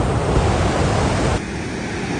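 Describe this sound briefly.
Ocean surf breaking and washing up a sandy beach, a steady rush of waves.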